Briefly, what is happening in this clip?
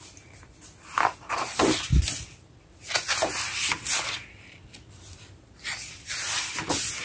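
Sheets of a pad of patterned craft paper being turned by hand: soft, irregular paper rustles and swishes.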